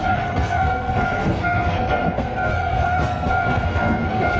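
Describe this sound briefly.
Freight train's container flat wagons rolling past over a level crossing, wheels clicking over the rail joints.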